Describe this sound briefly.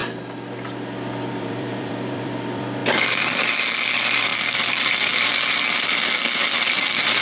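Flux-core arc welding.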